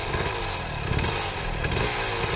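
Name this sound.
dirt bike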